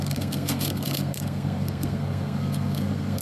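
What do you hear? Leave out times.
Snap-off utility knife cutting slits into suede leather on a cutting mat: scattered scratchy slices and small clicks of the blade, over a steady low hum.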